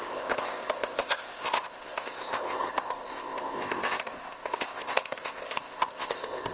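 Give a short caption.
Skateboard wheels rolling on rough concrete, with scattered sharp clacks of boards striking the ground.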